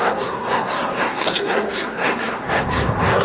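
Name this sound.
voices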